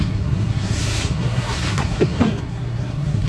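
Steady low hum of market-street background, with a few sharp knocks and a brief hiss as green plastic baskets and foam boxes are handled.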